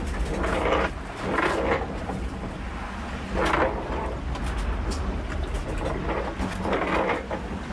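Sea noise heard from inside a sailboat's cabin: a steady low rumble with water rushing along the hull in four surges as the boat rolls through the waves, and a few light clicks and rattles.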